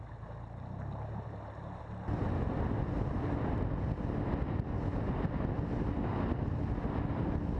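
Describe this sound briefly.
Outboard motor on an aluminium Alumacraft fishing boat running at low speed.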